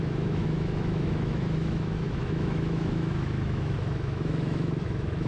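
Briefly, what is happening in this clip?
Onboard sound of a Jr Animal racing kart's single-cylinder four-stroke engine running at a fairly steady speed, with wind and road noise.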